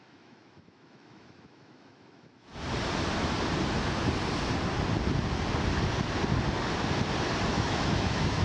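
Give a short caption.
Heavy storm waves breaking against a harbour breakwater: a loud, continuous rush of surf and spray, with wind buffeting the microphone.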